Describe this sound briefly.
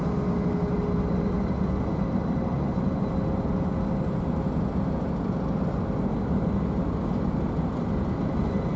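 TrolZa-5265.08 'Megapolis' trolleybus standing at a stop with street traffic around it, with steady whining tones over a low rumble.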